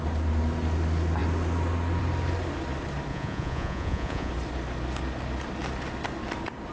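A car engine running at idle, a steady low hum that eases off a little about two seconds in. A few sharp clicks come in the second half.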